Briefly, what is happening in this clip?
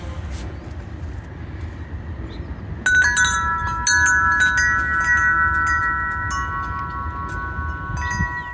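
A metal-tube memorial wind chime ringing as it swings.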